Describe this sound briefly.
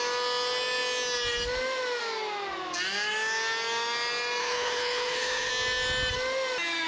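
Powerhouse PHM-1900BX 700-watt electric hand planer cutting a palochina pine board, a high motor whine. The pitch sags each time the blades bite into the wood and climbs back as a pass ends, over and over.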